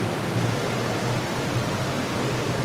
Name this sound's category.
Soundscapes > Indoors